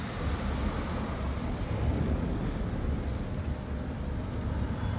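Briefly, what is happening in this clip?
Street traffic: a low, steady engine rumble from passing vehicles, a car and a heavy truck among them.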